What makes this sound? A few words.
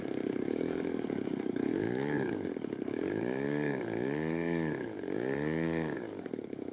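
model aircraft engine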